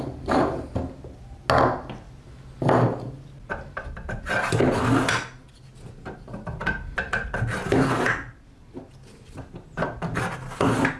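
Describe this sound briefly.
Hand work on a push reel lawn mower's metal parts on a wooden workbench: irregular clicks and taps with short scraping rubs as parts are handled and a screwdriver is worked.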